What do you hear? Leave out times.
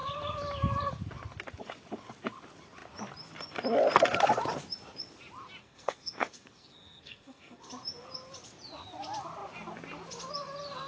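Hen clucking in short, low calls while the birds peck at food in a metal tray, beaks ticking against it again and again.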